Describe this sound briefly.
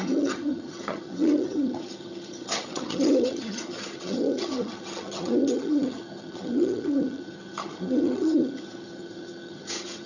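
A pigeon cooing.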